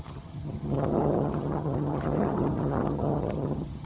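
Wind gusting across the microphone, swelling about a second in and easing off near the end, over footsteps crunching on a gravel dirt road.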